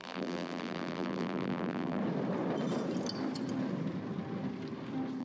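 A sudden loud thunderclap about half a second in, rumbling and slowly dying away, with a brief high clink in the middle.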